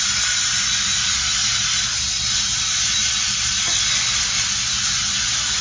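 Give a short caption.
Dental handpiece running on teeth: a steady high-pitched whine over a hiss of air.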